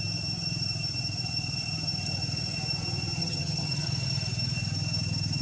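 Steady low buzzing hum, getting a little louder near the end, with two steady high-pitched whines above it.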